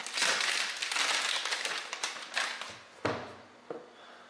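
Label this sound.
packaging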